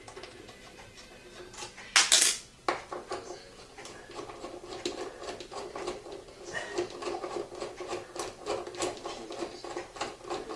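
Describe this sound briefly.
Screwdriver backing out the mounting screws of a metal wall switch in its electrical box, a run of small rapid metallic ticks and scrapes.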